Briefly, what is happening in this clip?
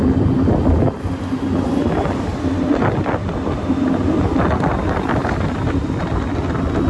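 A moving bus: a steady engine drone and road rumble, with a few light knocks.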